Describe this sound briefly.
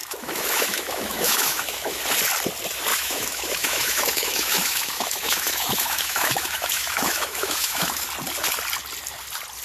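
Water splashing and trickling.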